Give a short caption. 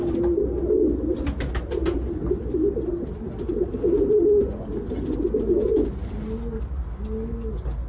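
Serbian highflyer pigeons cooing, several birds overlapping for most of the time.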